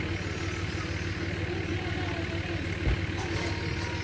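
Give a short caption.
A steady low engine hum, unchanging throughout.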